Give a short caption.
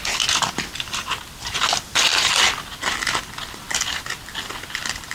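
Dry, papery rustling and crinkling in irregular bursts as hands handle dried Chinese lantern (physalis) husks and other dried craft materials on a newspaper-covered table, with a few soft knocks.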